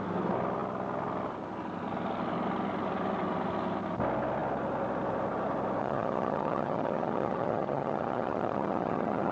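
Bulldozer engine running steadily. The sound shifts abruptly about three and a half seconds in.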